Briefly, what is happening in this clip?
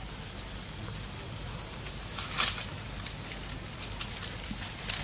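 Outdoor ambience over a steady low rumble.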